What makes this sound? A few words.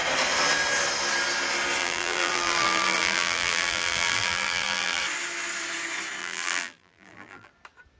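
power saw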